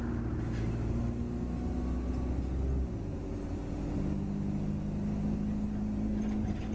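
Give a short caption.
London bus engine and road noise heard from inside the passenger cabin while the bus is moving.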